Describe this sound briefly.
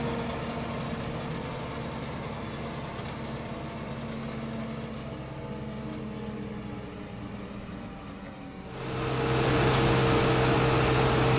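Tractor engine and a tractor-driven Çelmak two-row corn silage harvester running steadily while cutting and chopping maize.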